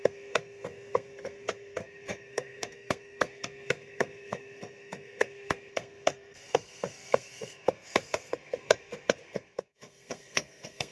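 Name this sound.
hammer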